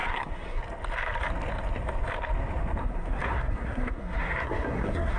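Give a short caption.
Heavy wind rushing over the action camera's microphone and the rumble of longboard wheels rolling fast on asphalt, with frequent sharp clicks.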